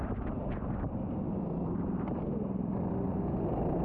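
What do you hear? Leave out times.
Racing kart engine running hard, its revs rising and falling.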